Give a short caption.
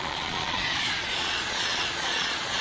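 Virgin Trains high-speed passenger train passing through a station at speed.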